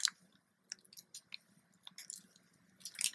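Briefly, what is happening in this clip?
Clear plastic packaging of a needle-felting kit crinkling as it is handled.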